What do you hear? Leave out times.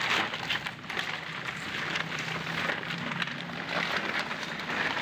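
Dense rustling and crackling as dry tomb debris and rotted cloth are shaken into a plastic sack, with many small pattering ticks of falling bits.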